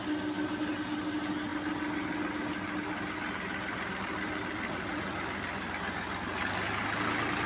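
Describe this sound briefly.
Fiat 480 Special tractor's three-cylinder diesel engine running under load as the tractor works through mud.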